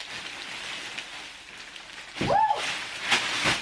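Plastic bag crinkling and rustling as it is handled and dug through, with two sharper rustles in the last second.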